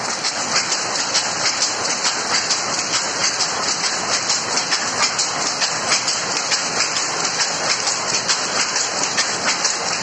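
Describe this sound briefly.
Loom with a lappet attachment weaving nylon kotta fabric, running with a fast, steady, even clatter.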